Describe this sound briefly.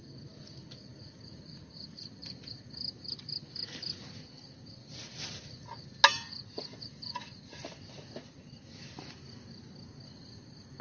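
Insects chirping in repeated high, pulsing trills, over a low steady rumble. A few sharp clicks cut through.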